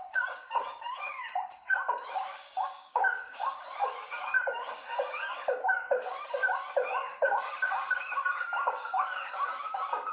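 Recorded bird calls played loud through small 5 W horn loudspeakers driven by a 263B amplifier, as a bird-lure sound test: a fast, dense run of short repeated calls, several a second, that cuts off suddenly at the very end.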